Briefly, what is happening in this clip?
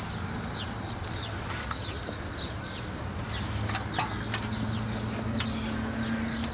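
Small birds chirping in quick short calls over a low steady hum, with a few sharp clicks.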